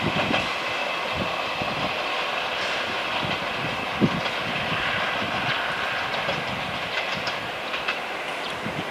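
Locomotive-hauled passenger train's coaches rolling away over the rails: a steady rumble of wheels on track with irregular wheel knocks, one sharper about four and a half seconds in, slowly fading as the train moves off.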